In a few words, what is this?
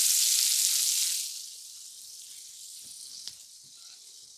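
frying food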